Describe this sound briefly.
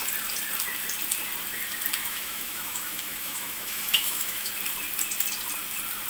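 Masoor dal pakoras deep-frying in hot oil in a karahi: steady sizzling and bubbling with many small crackles.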